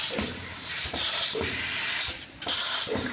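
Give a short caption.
Automatic steel-rule creasing and bending machine working through its cycle.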